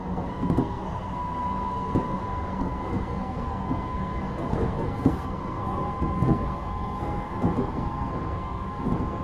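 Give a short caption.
Odakyu Series 1000 electric train running at speed, heard from inside motor car DeHa 1445 with its Mitsubishi SiC-MOSFET VVVF drive: a steady rumble with scattered knocks from the wheels on the rails.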